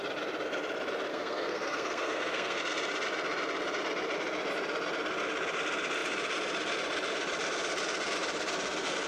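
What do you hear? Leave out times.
Three-cylinder LMS Royal Scot class steam locomotive 46115 'Scots Guardsman' working a train under steam. Its exhaust and running noise grow steadily louder as it approaches.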